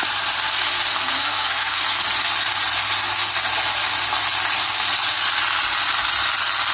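Hamburger patty sizzling as it fries in a pan, a steady hiss that drops a little in level just after the start.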